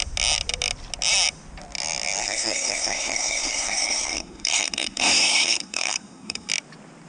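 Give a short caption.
Fly reel's click-and-pawl ratchet buzzing in repeated bursts.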